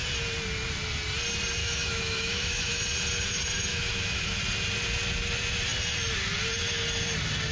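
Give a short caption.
FPV quadcopter's four 2306 brushless motors, run on 4S, spinning doubled-up eight-blade 3.5-inch ducted props (64 blades in all) in hover and low flight.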